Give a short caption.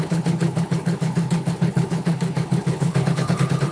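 CNY portable embroidery machine stitching a design: the needle mechanism runs at a fast, even stitch rhythm as the hoop moves the fabric.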